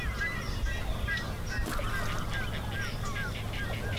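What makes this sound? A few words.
waterfowl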